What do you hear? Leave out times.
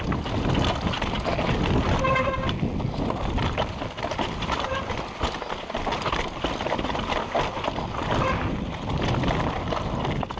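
Mountain bike riding fast down a rocky dirt singletrack: a steady rush of tyre and trail noise with rattles and knocks from the bike over the rough ground.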